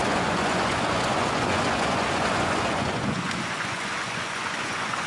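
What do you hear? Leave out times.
Rain falling steadily on a lily pond, an even hiss over the water and pads with occasional sharper drop ticks.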